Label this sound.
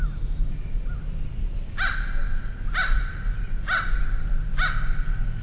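bird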